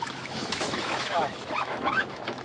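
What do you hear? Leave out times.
Water sloshing and splashing around a small swamped plywood sailing skiff under way, uneven and gusty, with wind buffeting the microphone.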